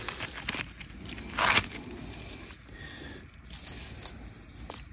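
Scraping and crunching of clay and rock as a crystal pocket is dug out by hand, with small clicks of loose stone. The loudest scrape comes about one and a half seconds in.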